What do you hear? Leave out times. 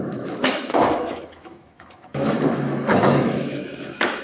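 Skateboard on a concrete floor.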